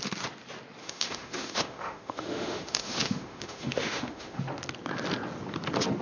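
Thin Bible pages being leafed through and handled: irregular soft rustling with small crackles and ticks of paper.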